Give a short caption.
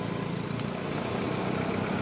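Steady low drone of motorcycle engines running, with outdoor ambience.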